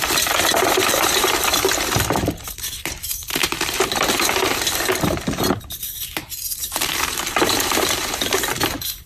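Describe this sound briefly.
Orange reformed chalk blocks being crushed and crumbled by hand: dry crunching and crackling of breaking chalk and soft crumbly powder, in bursts with short pauses.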